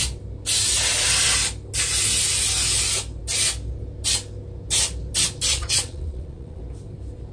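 Aerosol cooking spray hissing into a metal bread pan: a few long sprays of about a second each, then about six short quick spurts.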